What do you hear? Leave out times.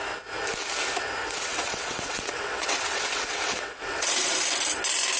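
Stick (arc) welding on steel angle iron.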